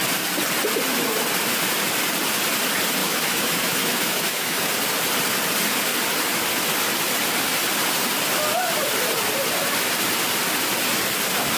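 Hard rain pouring down in a steady, dense rush, with no let-up.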